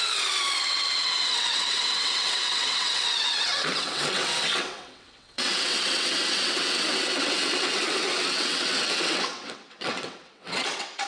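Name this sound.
drill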